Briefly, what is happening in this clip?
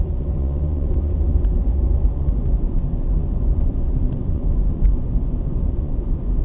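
Car driving along a paved road, heard from inside the cabin.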